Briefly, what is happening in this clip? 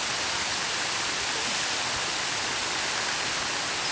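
Steady, even rushing of water from a small waterfall spilling over rocks into a pond.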